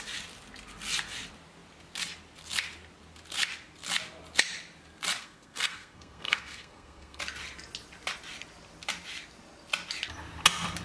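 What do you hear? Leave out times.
A knife slicing cabbage on a plastic cutting board.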